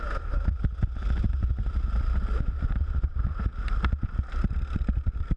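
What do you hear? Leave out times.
Go-kart engine running at speed around a track, its note holding fairly steady while swelling and easing. Heavy wind buffeting and vibration on the microphone.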